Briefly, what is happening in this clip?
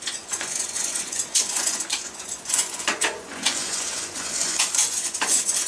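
Mountain bike drivetrain being worked by hand.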